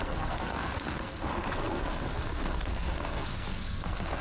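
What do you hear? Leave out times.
Dry cat kibble pouring out of a paper bag and pattering onto paving stones in a dense stream of small clicks, with the bag rustling.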